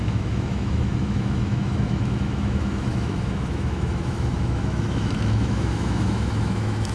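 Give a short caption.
Old cars' engines idling with a low, steady exhaust rumble as they roll slowly by.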